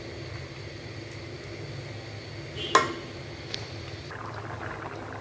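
A pot of curry bubbling on the stove over a steady low hum, the bubbling turning busier in the last second and a half. About two and a half seconds in, a metal ladle clinks once against the metal pot with a short ring, followed by a lighter tap.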